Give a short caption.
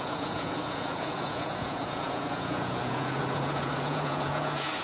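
Old belt-driven circular sawmill running.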